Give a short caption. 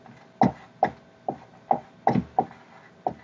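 Dry-erase marker writing on a whiteboard.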